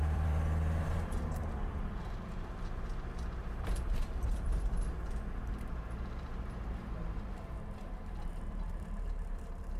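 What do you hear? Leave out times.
Camper van engine and road noise heard from inside the cab while driving.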